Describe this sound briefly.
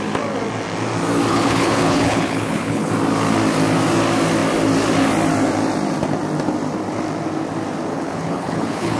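Several dirt-track racing karts running at speed, their small engines' whine swelling and fading as the karts pass by and go round the oval.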